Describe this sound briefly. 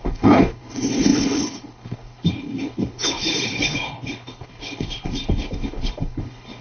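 Hands handling a clear skull-shaped container and pressing a strip of neon tape onto it: scattered taps and rubbing with short rasping tape-peel and scrape sounds.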